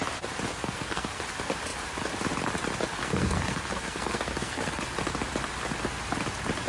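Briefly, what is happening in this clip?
Steady rain pattering on surfaces.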